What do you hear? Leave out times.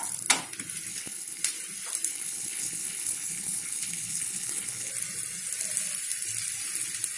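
A chapati sizzling in a lightly oiled pan over a high flame, a steady hiss.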